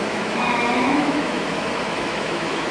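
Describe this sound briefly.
Steady background hiss of room noise.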